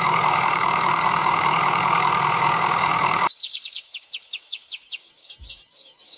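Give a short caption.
A vehicle engine runs steadily.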